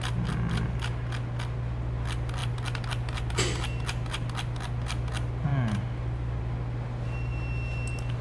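Rapid clicking of computer keyboard keys, in quick runs, over a low steady hum.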